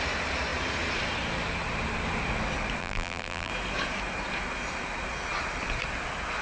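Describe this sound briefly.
Steady outdoor background noise, a low rumble under an even hiss.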